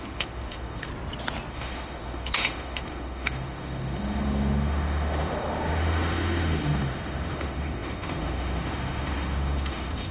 Ruppichteroth, parking site, super market
recorded june 25th, 2008, around 10 p. m.
project: "hasenbrot - a private sound diary"